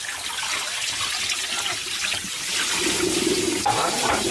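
Kitchen tap running into a stainless steel sink while a pot is scrubbed and a frying pan rinsed under the stream, with a single sharp clink of kitchenware about four seconds in.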